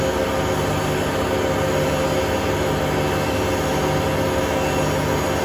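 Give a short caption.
Hotpoint Aquarius WMA32 washing machine on a test spin, its drum turning at high speed. The motor gives a steady whine over the drum's rumble.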